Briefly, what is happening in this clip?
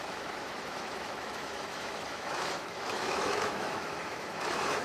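The TAF articulated forestry skidder's 160 hp MAN diesel engine running and revving up several times under load as the winch drags felled logs in on the cable.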